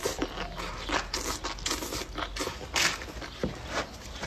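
Close mouth sounds of eating: slurping in a mouthful of stir-fried rice noodles with enoki mushrooms, then chewing, with many quick wet smacks and clicks.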